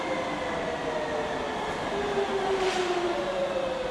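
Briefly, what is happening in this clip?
Madrid Metro Serie 3000 electric train pulling into a station platform and braking, with a steady rumble of wheels on the rails.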